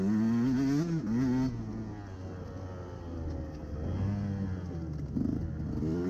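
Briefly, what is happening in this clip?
KTM 150 SX two-stroke dirt-bike engine being ridden hard. Its pitch climbs in repeated sweeps as the bike accelerates and drops back when the throttle is shut between them.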